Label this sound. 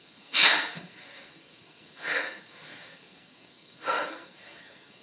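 breathing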